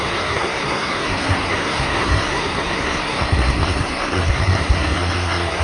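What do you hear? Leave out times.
Rain falling steadily, a continuous hiss.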